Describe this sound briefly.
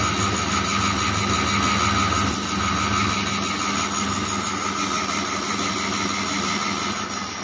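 Valve refacing machine running: its electric motor and belt-driven chuck spin a Lycoming O-320 intake valve against the grinding wheel to re-bevel the valve face at 30 degrees.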